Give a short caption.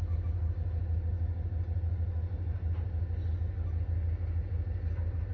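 Covered hopper cars of a freight train rolling slowly past, a steady low rumble with faint high steady tones above it.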